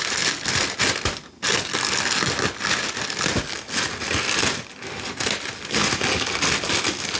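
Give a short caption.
Plastic poly mailer crinkling and rustling as it is torn open by hand and a plastic-wrapped package is pulled out of it, with many sharp crackles throughout.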